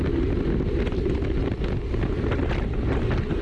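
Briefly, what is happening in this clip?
Wind rushing loudly and steadily over the microphone of a camera on a racing bicycle at race speed.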